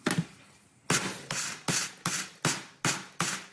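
Hammer blows: a single strike, then a steady run of eight strikes at about two and a half a second, each with a short ring.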